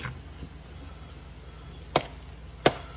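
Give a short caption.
A metal spoon knocking against the side of a metal saucepan while stirring soup: three sharp knocks, the first and loudest with a brief ring, over a low steady hum.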